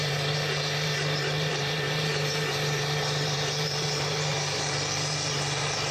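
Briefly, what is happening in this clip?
Valtra 8550 tractor's tuned 7.4-litre Sisu six-cylinder diesel running flat out under heavy load as it drags a weight-transfer sled, its exhaust pouring black smoke.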